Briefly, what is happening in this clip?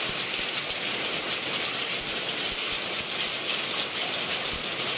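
Hailstorm: hailstones and heavy rain falling hard, a dense steady hiss full of small rattling ticks.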